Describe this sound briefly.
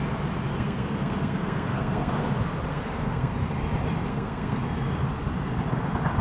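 Heavy diesel machinery running with a steady low rumble.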